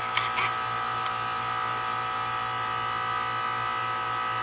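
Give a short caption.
2004 Carrier 10 SEER 3-ton heat pump outdoor unit running in defrost mode, its compressor giving a steady electrical buzzing hum while the outdoor fan is stopped.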